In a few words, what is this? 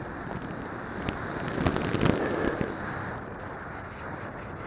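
RC airplane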